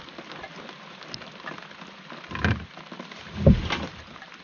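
Steady rain falling on the lake and the canoe, with a few knocks and thumps as gear is lifted out of the canoe, the loudest a little past halfway.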